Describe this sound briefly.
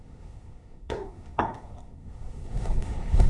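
Plastic kitchen bowls knocking and clattering as they are handled.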